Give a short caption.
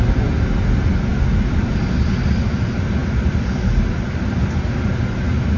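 Low, steady road and tyre noise inside a Tesla electric car's cabin, easing slightly as the car slows to a stop at a red light.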